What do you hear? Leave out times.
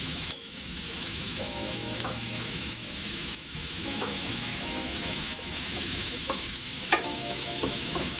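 Diced onion, celery, carrot and mushrooms sautéing in butter in a stainless steel frying pan: a steady sizzle, with a wooden spoon stirring and scraping through the vegetables.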